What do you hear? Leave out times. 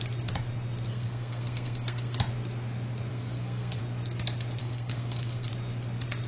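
Computer keyboard typing: faint key clicks in irregular runs as words are typed, over a steady low hum.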